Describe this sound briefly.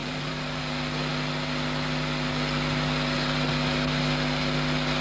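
A steady hum of several fixed pitches under an even hiss, slowly getting louder.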